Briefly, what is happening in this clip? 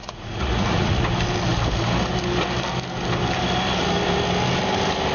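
Bobcat S330 skid-steer loader's diesel engine running under load.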